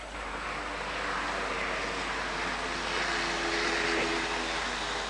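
A passing engine: its hum and hiss swell from about half a second in, are loudest around four seconds, then fade away.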